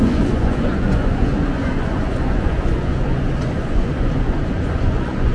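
Busy pedestrian street ambience: a steady low rumble of city background noise with the voices of passers-by.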